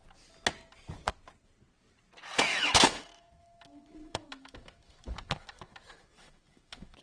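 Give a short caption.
Footsteps and knocks from someone moving with a Nerf blaster in hand.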